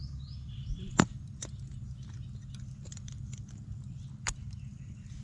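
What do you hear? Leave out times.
A few sharp clicks from a glass spice jar with a wire-clasp lid being handled, over a low steady rumble.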